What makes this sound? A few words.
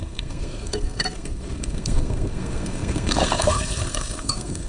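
pouring water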